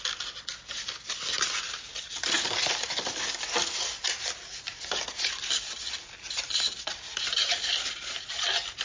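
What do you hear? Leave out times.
Hands folding and creasing scored cardstock, the paper rustling with irregular sharp crackles and clicks as the folds are pressed.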